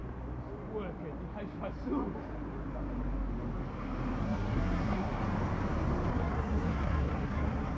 Berlin: Vermessungspunkt Maybachufer / Bürknerstraße - Klangvermessung Kreuzkölln ::: 21.08.2011 ::: 02:48